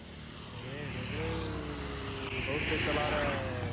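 Road traffic passing close by: the noise swells as a vehicle approaches and goes by loudest about three seconds in, and its drawn-out engine note slides slowly down in pitch as it passes.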